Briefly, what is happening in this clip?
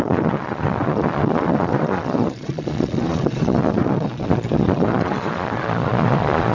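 Small open two-seater trials car's engine running under load as it climbs slowly up a grassy slope, partly buried under heavy wind buffeting on the microphone.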